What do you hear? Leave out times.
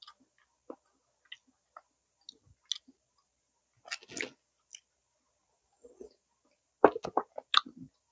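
A person eating close to the microphone: irregular chewing clicks and wet mouth smacks.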